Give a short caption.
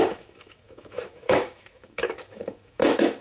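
Small cardboard box being forced and torn open by hand: several short, sharp ripping and crinkling sounds.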